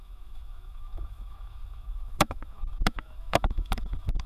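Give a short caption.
Jeep driving over a rough, unpaved stone-and-gravel mountain track.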